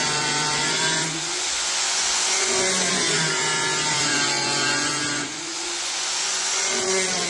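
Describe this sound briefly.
Angle grinder cutting through the Jeep Cherokee's steel hood panel, its motor pitch sagging under load and climbing back as the pressure eases, with several brief lifts along the cut.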